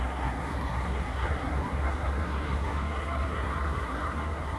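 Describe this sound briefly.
GE C40-8W diesel locomotive with its V16 engine working under load as it pulls a grain train, a steady low rumble.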